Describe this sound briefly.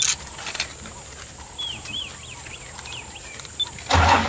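Short repeated bird chirps over quiet bush ambience.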